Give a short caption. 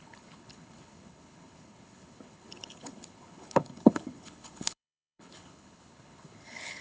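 Spinning reel being wound in short whirring bursts.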